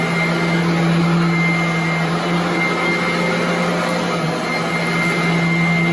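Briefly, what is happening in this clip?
Royal commercial upright vacuum cleaner running on carpet: a steady motor hum with a thin high whine.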